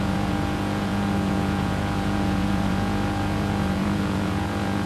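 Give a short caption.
A steady electrical hum over hiss, with several constant tones held throughout and a slow waver in the lowest part.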